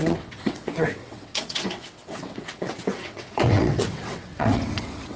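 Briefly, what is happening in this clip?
Knocks and clunks of a small metal shaper being manoeuvred and lowered onto its steel cabinet base.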